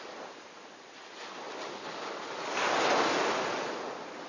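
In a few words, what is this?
ocean waves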